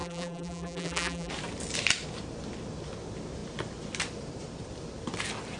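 Scissors cutting through packing tape on a cardboard record mailer, with the cardboard being handled: a scatter of short, sharp snips and crackles, the loudest about one and a half seconds in.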